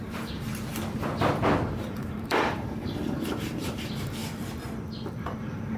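Meat cleaver cutting raw fish on a wooden chopping block: one sharp chop about two seconds in, the loudest sound, with a softer stroke just before it and lighter cutting clicks after.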